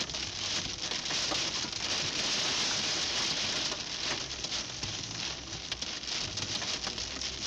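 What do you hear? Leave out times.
Heavy rain drumming on a car's roof and windscreen, heard from inside the car.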